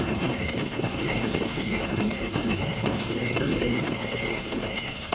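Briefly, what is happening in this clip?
Crickets chirping: a steady high trill with a regular pulse.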